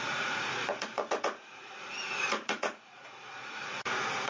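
Hammer tapping to fix an aluminium sliding-glass track to a cabinet's base, in quick groups of sharp taps: four or five about a second in, three near the middle, and another run starting near the end. A steady hiss fills the first second.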